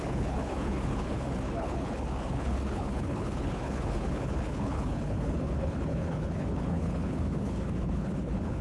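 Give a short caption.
Boat engine running steadily with a low drone, under a rushing noise of wind and water as the boat moves along.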